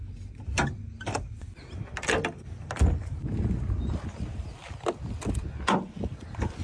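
Mahindra Thar's bonnet being released: sharp plastic-and-metal clicks as the release lever under the dashboard is pulled, a loud clack about two seconds in, then a low thump. Another sharp click comes about five and a half seconds in as the catch at the front of the bonnet is worked.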